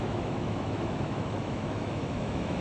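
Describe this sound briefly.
Steady wind rush on an action camera's microphone, from riding at about 50 to 60 mph, with road and engine noise blended into one even noise.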